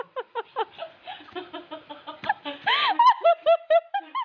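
A person close by giggling: a long run of short, quick, stifled laughs, several a second, with a louder burst about three seconds in.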